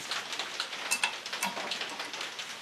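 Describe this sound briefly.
Irregular light metallic clicks and taps of a disc brake caliper and its mounting hardware being handled and fitted by hand onto a Dana 44 knuckle.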